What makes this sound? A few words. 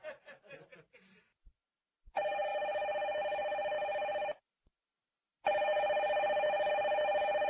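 telephone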